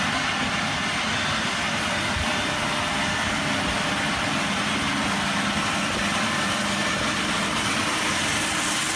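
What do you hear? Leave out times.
iRobot Roomba 880 robot vacuum running steadily: its suction motor and brushes make a continuous hum, with a faint steady high whine above it.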